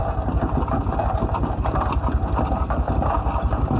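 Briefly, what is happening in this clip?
Two short toots on the steam whistle of a half-scale 65 HP Case steam traction engine.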